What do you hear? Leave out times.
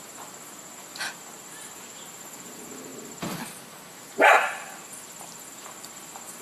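Small Maltese dog barking.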